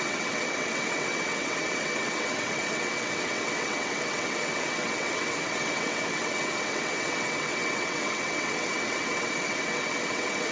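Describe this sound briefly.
ClearVue cyclone dust collector running steadily as it sucks loose sawdust up through its hose: an even rush of air with a steady high whine.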